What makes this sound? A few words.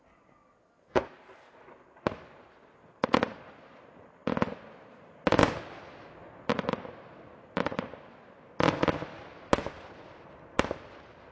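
fireworks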